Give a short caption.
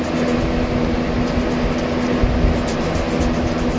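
A pen-shaped drawing tool rubbing and scratching in short repeated strokes on sketchbook paper, over a steady low hum.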